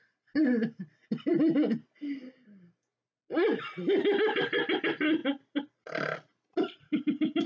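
Women laughing hard in loud fits, ending in a run of quick pulsing laughs.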